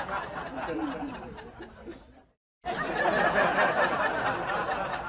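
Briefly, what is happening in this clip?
A group of people laughing and chattering, added over the clip.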